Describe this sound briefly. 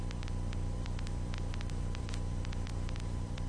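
Cessna 152's four-cylinder Lycoming engine and propeller giving a steady low drone in flight, with a faint crackle of static clicks over it.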